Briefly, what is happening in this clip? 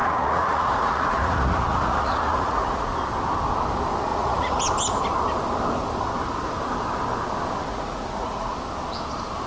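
Cars passing on a road.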